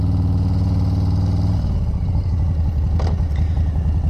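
Motorcycle engine running steadily under way, then dropping in pitch about two seconds in as the throttle comes off, settling into a lower, pulsing rumble.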